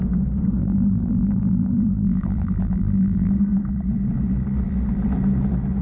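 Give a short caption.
Mountain bike ride noise: a loud, steady low rumble of wind and tyres on dirt singletrack, with a few sharp knocks from bumps along the way.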